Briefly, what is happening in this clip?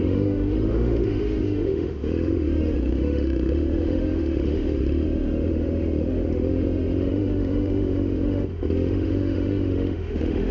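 Dirt bike engine running while being ridden, its revs rising and falling throughout.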